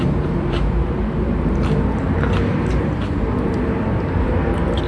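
A person chewing a bite of fried fish ball, with a few small, scattered mouth clicks, over a steady low rumble.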